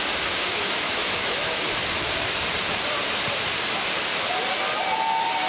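Dudhsagar Falls, a large multi-strand waterfall, pouring into its plunge pool: a steady, even rush of falling water.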